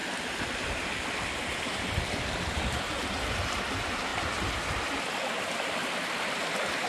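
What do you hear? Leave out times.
Small tiered waterfall on a mountain stream.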